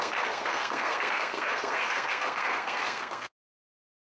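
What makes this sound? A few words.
applause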